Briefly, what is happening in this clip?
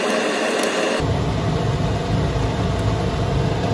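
Dumpling soup boiling hard in a small saucepan on an induction hob: a steady bubbling noise with a few faint clicks and pops.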